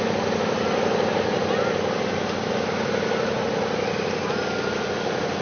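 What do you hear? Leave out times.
Diesel locomotive of an approaching ordinary passenger train, running with a steady engine drone that eases slightly. A few short bird chirps come over it.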